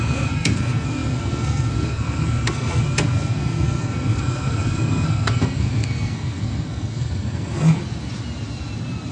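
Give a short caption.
CNC flatbed cutting machine plotting with its marker-pen head.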